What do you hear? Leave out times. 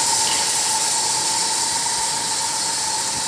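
Kitchen tap running water into a measuring cup.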